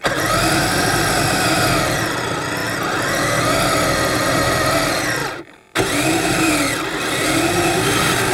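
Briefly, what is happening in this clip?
Upgraded electric drive motors and gearboxes of a Kyosho Blizzard RC snowcat on metal tracks whining, the pitch rising and falling with the throttle as its front blade pushes snow.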